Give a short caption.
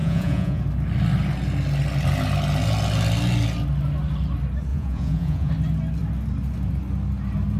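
Several race car engines running at once, idling and revving, with pitch glides as they speed up and slow down.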